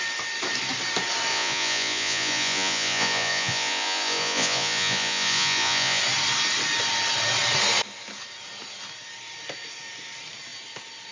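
Bissell cordless stick vacuum running steadily on a hard laminate floor, a motor hiss with a high whine. It cuts off abruptly about two-thirds of the way in, leaving only a faint hush.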